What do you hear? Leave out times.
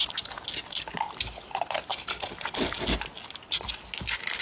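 Two dogs crunching and chewing duck-based kibble close to the microphone, in quick crackling clusters with short pauses, and a few dull knocks against the wooden bowls.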